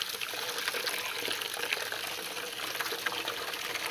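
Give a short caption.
Water gushing and splashing in a metal basin as lettuce leaves are washed by hand.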